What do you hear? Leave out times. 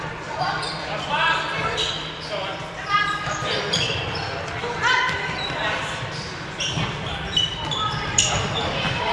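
Players' voices and calls echoing in a large gymnasium, with running footfalls and sneaker squeaks on the hardwood court.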